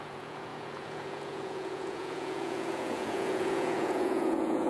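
2015 Ford Mustang GT's 5.0-litre V8 running through a Corsa Xtreme cat-back exhaust, cruising past at about 20 mph. The low, steady exhaust note holds its pitch and grows louder as the car approaches, loudest near the end as it passes.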